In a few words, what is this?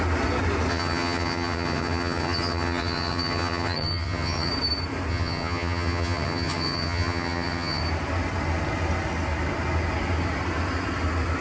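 traffic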